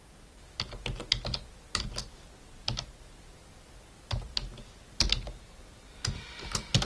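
Computer keyboard typing slowly and unevenly: single keystrokes and short runs of a few keys, with pauses of about a second between them.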